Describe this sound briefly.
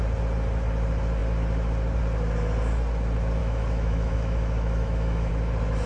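XCMG XE60G mini excavator's diesel engine running steadily under load while the machine climbs onto a dump truck bed. Short bursts of hiss come through.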